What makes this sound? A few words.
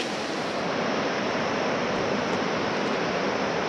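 river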